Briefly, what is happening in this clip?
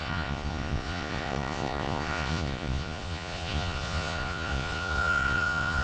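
BNSF diesel freight locomotives working hard up the grade, their engine drone and a high steady whine growing louder as the units approach and pass close by. Wind buffets the microphone throughout.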